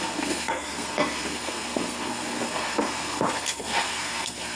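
Kitchen utensils clinking and tapping against a glass mixing bowl and a baking dish: several sharp, separate clinks, over a faint steady low hum.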